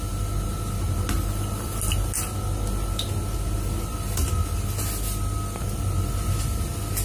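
Soft squishing of set grass jelly being scooped with a metal spoon from a plastic tub and dropped into a cup, with a few light clicks of the spoon against the container.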